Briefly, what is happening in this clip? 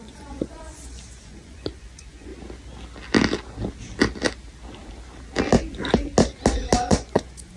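A hard, dry block being snapped into chunks and crunched close to the microphone: a string of sharp, crisp cracks scattered throughout, some in quick clusters.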